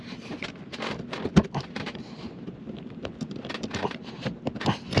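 Irregular small clicks, taps and rubbing as a new rubber vent-window seal is pushed into the channel of a chrome frame with a plastic trim stick.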